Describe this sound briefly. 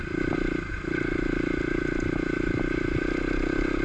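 Kawasaki KLX 250 single-cylinder four-stroke engine carrying the bike along a dirt track.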